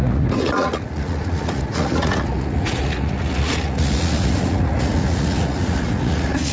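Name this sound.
vehicle engine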